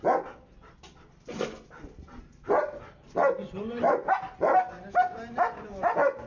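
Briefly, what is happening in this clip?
A caged dog barking.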